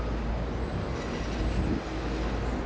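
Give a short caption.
Train passing close by, its wheels and cars giving a loud steady rumble.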